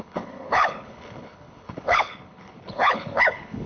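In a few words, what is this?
dog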